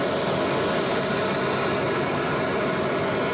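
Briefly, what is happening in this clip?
Aircraft engines running steadily, heard from inside the cargo hold of a military transport plane with its rear ramp open: a loud, even rush with several steady whining tones.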